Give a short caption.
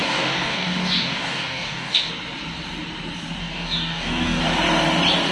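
A steady low engine hum.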